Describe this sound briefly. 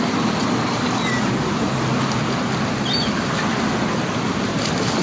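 Steady low hum of a lake boat's engine over an even wash of outdoor noise.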